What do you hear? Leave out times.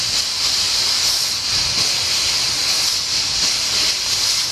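1500 W laser cutting machine cutting 1 mm stainless steel sheet: a loud, steady hiss of assist gas jetting from the cutting head.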